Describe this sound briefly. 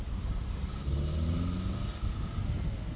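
Car driving on a road.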